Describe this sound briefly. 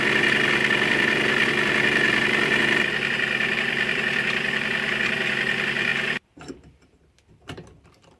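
Mini lathe spindle turning an end mill held in an ER collet chuck, milling a flat on a metal workpiece clamped to the cross slide.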